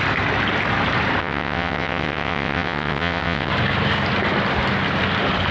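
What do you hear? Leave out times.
Steady rush of wind on the microphone.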